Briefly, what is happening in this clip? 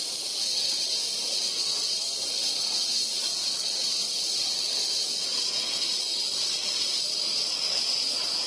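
Steady high-pitched hiss from a robotic milking unit's vacuum system while its teat cups are attached and milking a cow.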